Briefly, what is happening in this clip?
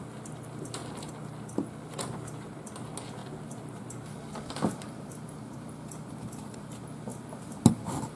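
Six-week-old kittens scampering and wrestling on a hardwood floor: scattered light paw patters, scuffs and small thumps against the floor and the cat scratcher beds.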